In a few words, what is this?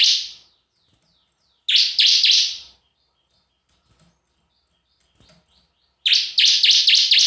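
bird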